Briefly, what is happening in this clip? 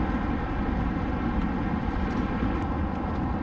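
Steady hum of road traffic.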